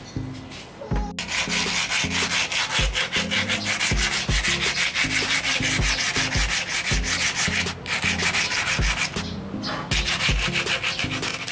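Sandpaper rubbed by hand over a rusty hammer head held in a vise: quick back-and-forth scraping strokes that start about a second in, with two short breaks near the end.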